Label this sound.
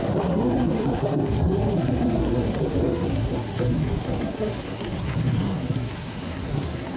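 thunder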